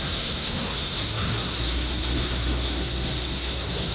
莒光公園, Zhongli Dist., Taoyuan City - Streams and cicadas
Streams and cicadas sound, in the park, Traffic sound
Zhongli District, Taoyuan City, Taiwan